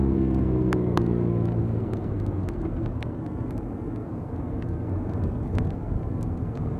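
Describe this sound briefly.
A car driving on city streets.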